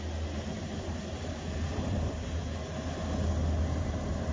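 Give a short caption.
Claas Lexion 5500 combine harvester running under load while cutting tic beans: a steady low engine drone with a few constant tones above it and a hiss of crop and machinery noise.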